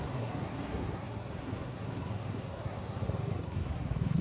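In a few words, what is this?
rain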